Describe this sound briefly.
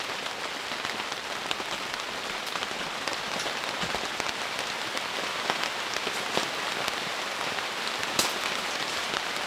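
Heavy rain falling steadily, a dense patter of drops on tent fabric.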